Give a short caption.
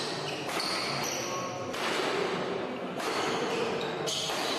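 Badminton doubles rally.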